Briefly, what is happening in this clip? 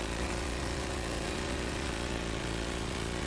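The 8 hp, 223 cc petrol engine of a high-pressure washer running steadily, driving its triplex pump while a foam lance sprays with a hiss.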